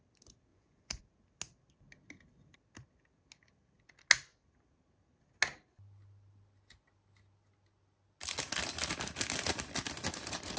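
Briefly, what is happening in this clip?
Hands unboxing and handling plastic toys and packaging.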